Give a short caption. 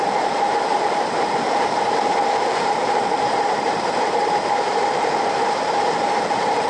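Suzuki DR650 motorcycle at steady riding speed, picked up by a bike-mounted camera: rushing wind and running noise.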